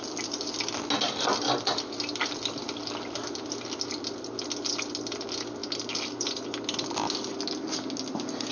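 Hot butter sizzling and crackling steadily in the baking pan around a freshly baked trout, with a few light knocks about one to one and a half seconds in.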